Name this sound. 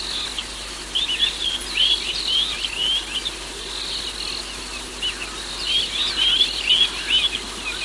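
night chorus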